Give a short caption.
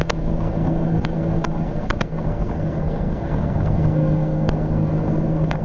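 Honda Gold Wing GL1500 flat-six engine running steadily at highway cruising speed, an even drone mixed with wind and road rush. A few short, sharp clicks come through it.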